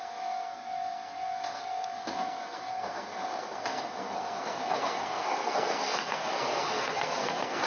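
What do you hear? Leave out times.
Sotetsu electric train running past at close range, its wheels clattering over the rail joints in rapid clicks.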